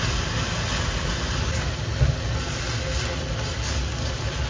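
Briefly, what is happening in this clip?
Sliced eggplant and tofu sizzling in oil in a stainless steel saucepan while a silicone spatula stirs and scrapes them, with a few sharp taps against the pan.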